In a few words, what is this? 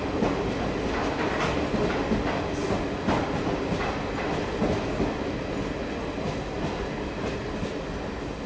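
train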